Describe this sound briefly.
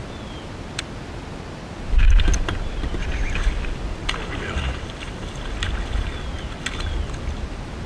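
Handling noises in a plastic kayak while fishing.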